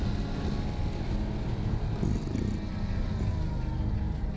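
Ducati Multistrada 950S's L-twin engine running steadily under way, heard from onboard the moving motorcycle.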